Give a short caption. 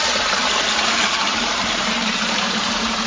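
Liquid poured in a thick stream from a steel pot through a mesh strainer into a steel vessel.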